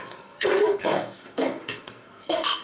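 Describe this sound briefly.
A steel spoon scraping and knocking against a steel pot and plates as rice is dished out.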